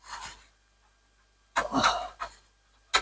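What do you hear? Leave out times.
Mostly near silence: a faint breath.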